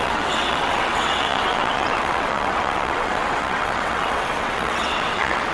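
Steady background noise, an even hiss and rumble, with a few faint short high tones now and then.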